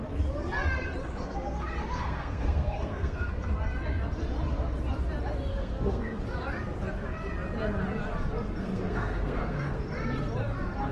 narrow streets, Novigrad, Croatia - evening walk
16 July 2013, 21:18